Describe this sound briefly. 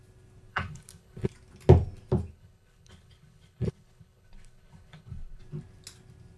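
Hands reassembling a camera's parts.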